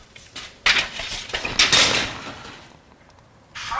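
Metal tools being handled by carpenters measuring a wall with a tape measure: a few light clicks, then louder clinks and clattering with rustling about one and two seconds in, dying away before a short hiss near the end.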